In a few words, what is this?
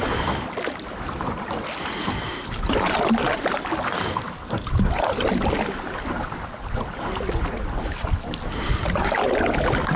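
paddle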